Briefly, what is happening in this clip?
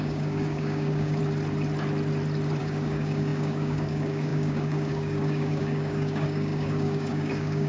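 Candy front-loading washing machine filling with water for a rinse while its drum motor tumbles the load.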